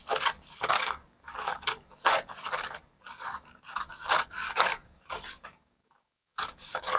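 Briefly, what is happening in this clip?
Scissors cutting through pattern paper.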